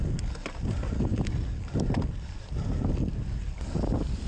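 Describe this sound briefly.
Wind buffeting the microphone of a handlebar-mounted camera while a bicycle rolls over a loose gravel road, with tyre crunch and frequent knocks and rattles from bumps.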